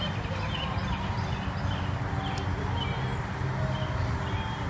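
Outdoor ambience: a steady low rumble with small birds chirping again and again in short, high notes.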